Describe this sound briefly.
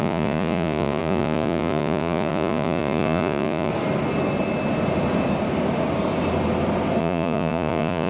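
Steady jet-engine noise from airliners taxiing at idle power.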